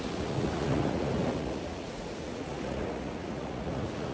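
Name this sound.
rushing noise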